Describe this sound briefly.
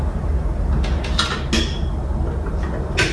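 Scattered plastic clicks, knocks and scrapes as an old wall light switch's cover is worked loose by hand and with a small screwdriver, over a steady low hum.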